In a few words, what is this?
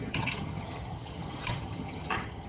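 pry tool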